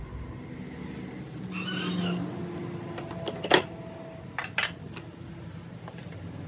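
Handling noise as the plastic outer cover of a Yamaha Grand Filano scooter's belt case is pulled off by hand: a sharp click about three and a half seconds in, then two lighter clicks about a second later.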